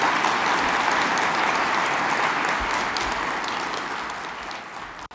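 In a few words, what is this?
audience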